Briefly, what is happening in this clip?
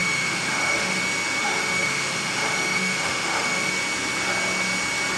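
A steady rushing of air from a shop vacuum hooked to a spindle sander.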